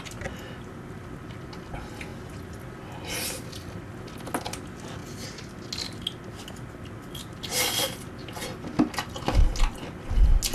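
Close-miked chewing and biting of sauced fried chicken, with wet, squishy mouth sounds and small crunches, two louder bites about a third and three quarters of the way in. A couple of low thuds come near the end.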